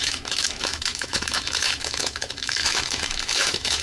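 A hockey card pack's wrapper crinkling and tearing as it is opened, with a few sharper crackles near the end.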